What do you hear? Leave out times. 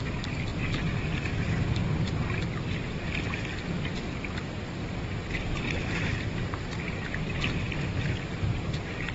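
Sea kayak being paddled.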